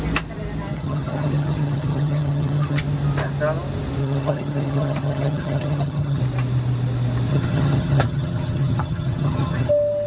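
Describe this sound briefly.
Airliner jet engines heard from inside the cabin while taxiing after landing.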